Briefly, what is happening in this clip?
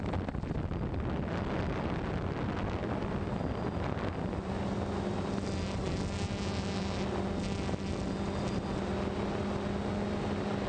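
DJI Phantom 2 quadcopter's motors and propellers running with a steady buzzing hum, heard from the camera on board, with wind buffeting the microphone.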